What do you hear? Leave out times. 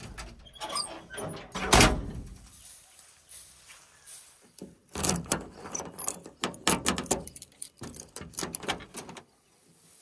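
JCB 3DX backhoe loader at work: irregular metal clanks and thunks with brief squeals, over a low engine rumble.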